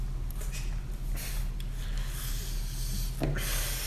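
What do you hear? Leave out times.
A person slurping and eating spaghetti noodles.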